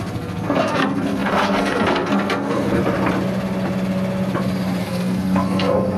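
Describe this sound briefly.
Hydraulic excavator's diesel engine running steadily while its steel bucket scrapes and clatters through rocky soil in several bouts.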